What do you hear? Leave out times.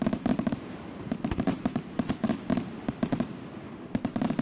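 Aerial fireworks shells exploding in a professional display: two lone bangs.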